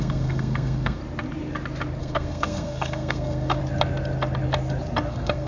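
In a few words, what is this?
metal parts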